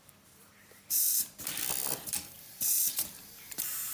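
Automatic glove label-sewing machine starting its cycle about a second in: three short, loud bursts of air hiss from its pneumatic actuators, with sharp clacks in between.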